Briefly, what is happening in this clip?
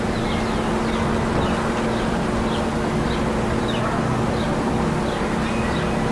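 Insects: a steady low buzzing hum.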